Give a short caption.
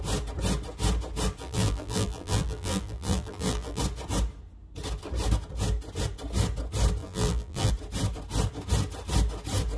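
A carrot being grated on a metal box grater standing on a wooden cutting board.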